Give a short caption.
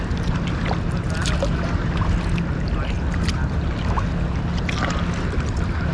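Open-water ambience heard from a kayak: steady wind and water noise with light scattered ticks of water, over a low steady hum.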